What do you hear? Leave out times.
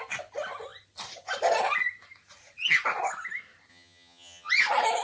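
A young girl laughing hard in several bouts of giggles and belly laughs, with short pauses between them.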